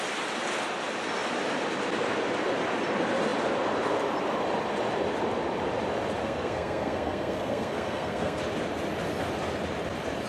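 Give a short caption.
Freight cars of a mixed freight train rolling past, with a steady rumble and rattle of steel wheels on the rails.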